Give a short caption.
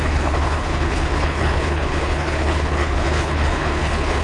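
Steady low engine drone heard from inside a moving vehicle, with faint voices talking now and then.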